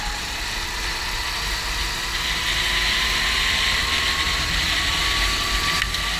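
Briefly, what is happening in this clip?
Go-kart engine running, its pitch slowly rising and falling.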